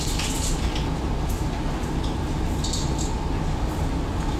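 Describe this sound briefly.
Steady low room rumble with scattered light clicks and a few short rustling hisses.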